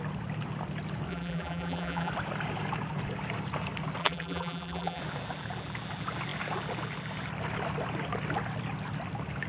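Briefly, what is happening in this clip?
Gentle seawater lapping and trickling around shoreline rocks, over a steady low hum.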